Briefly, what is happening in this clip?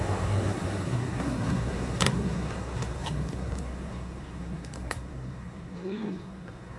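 A cooked mud crab's shell cracking and snapping as it is pried apart by hand: a few sharp cracks.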